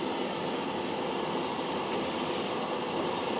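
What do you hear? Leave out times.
Steady hiss of a hot portable gas griddle with steak sizzling on it as the meat is laid down.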